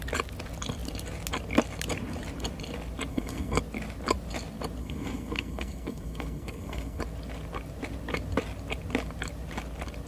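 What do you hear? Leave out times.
Close-miked mouth sounds of biting into and chewing a soft Hello Kitty-shaped marshmallow on a stick: a steady run of many small wet clicks.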